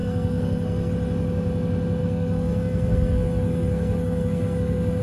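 Truck-mounted crane's engine and hydraulics running steadily with a low rumble and a steady humming tone while it lowers a burial vault into the grave on chains.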